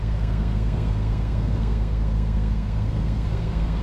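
Cessna 172R's four-cylinder Lycoming engine and propeller running steadily in flight, heard from inside the cabin as an even drone.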